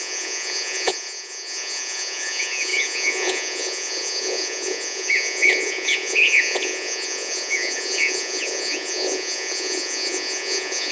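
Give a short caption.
Steady chirping of crickets.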